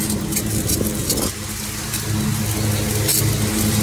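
Lawn mower engine running steadily, growing louder about halfway through, with scattered clicks and rattles over it.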